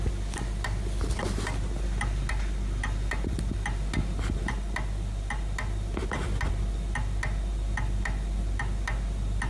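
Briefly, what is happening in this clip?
Fully restored English 8-day Victorian oak wall clock's pendulum movement ticking steadily in full working order, over a faint low hum.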